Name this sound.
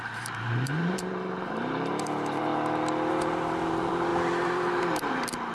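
car engine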